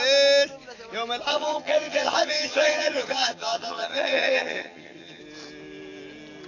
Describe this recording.
Tomb Sheik Hamad an-Nyl. In preperation of the dihkr there is singing.